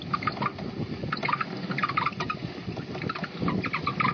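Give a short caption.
Hand-cranked chicken plucker spinning two scalded, wetted chickens against its rubber plucking fingers inside a plastic drum: a rhythmic wet slapping and sloshing over a steady watery rush.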